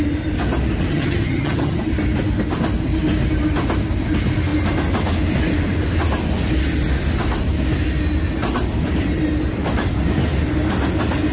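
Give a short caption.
A freight train's double-stack well cars rolling past close by: a steady rumble with a steady droning tone and irregular clicks from the wheels on the rails.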